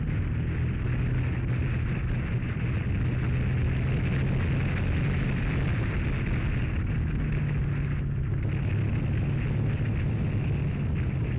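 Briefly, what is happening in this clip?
Motorcycle engine running at a steady cruising speed with loud wind rush over the on-board microphone, its pitch shifting only slightly.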